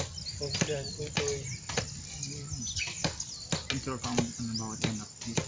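Hoe (asarol) blades chopping into dry field soil: a run of sharp strikes, roughly two a second and unevenly spaced.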